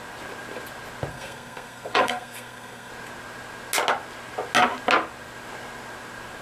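Small items clacking on a tabletop about one and a half seconds in, then craft scissors snipping about three times a little later: short, sharp clicks.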